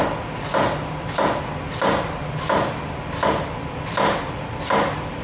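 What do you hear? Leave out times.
Chef's knife slicing a red onion on a plastic chopping board.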